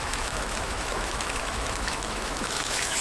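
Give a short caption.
Steady sizzling of eggs and bread frying on a steel flat-top griddle.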